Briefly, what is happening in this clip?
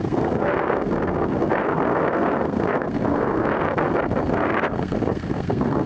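Wind buffeting an outdoor microphone.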